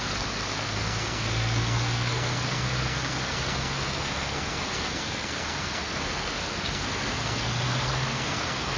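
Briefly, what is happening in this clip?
Heavy tropical downpour: a steady, loud hiss of rain pouring onto the road and pavement.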